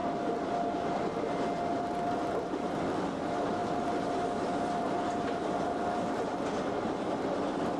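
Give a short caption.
Cab noise of a Class 87 25 kV AC electric locomotive running at speed: a steady rumble of wheels on rail.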